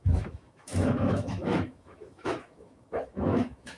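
Small handling sounds at a worktable: a soft thump about a quarter second in, then a few brief rustles and taps as a tin-can bangle and small craft pieces are picked up and turned over.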